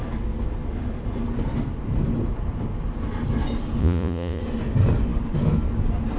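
CrossCountry HST (InterCity 125) train running on the track: a steady low rumble with a faint hum.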